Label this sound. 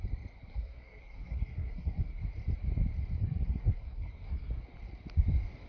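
cricket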